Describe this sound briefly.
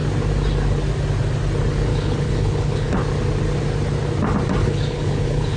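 Steady low hum, with a few short light clicks.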